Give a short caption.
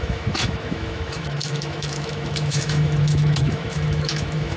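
Scattered clicks and light metallic clanks of the sheet-metal shield and chassis of a Dell S1709WC LCD monitor being handled by hand during disassembly.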